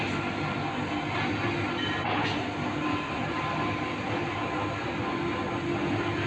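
Hydraulic goods lift running as its platform rises, a steady mechanical hum, with one sharp knock about two seconds in.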